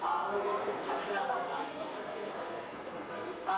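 Speech: voices talking in a large hall, with chatter.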